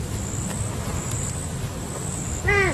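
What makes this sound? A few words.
toddler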